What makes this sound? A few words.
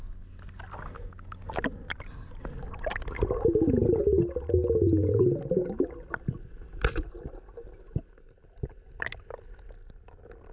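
underwater water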